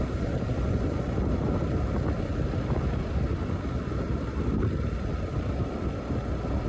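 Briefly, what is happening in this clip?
Wind rushing over the microphone with a Yamaha motorcycle's engine and tyres running at a steady cruise, the level creeping up slightly as the bike gathers speed.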